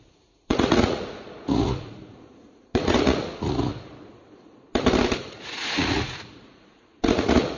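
A 100-shot fireworks cake firing: about nine sharp bangs, roughly one every second, as shells burst overhead, each report trailing off into fading crackle.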